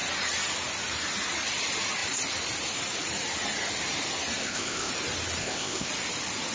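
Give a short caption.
A swollen, muddy mountain river rushing over rocks.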